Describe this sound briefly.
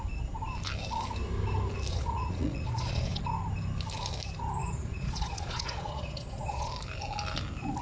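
A urine stream splashing into a cooking pot, with sharp splats scattered through it as the liquid hits the pot and pools.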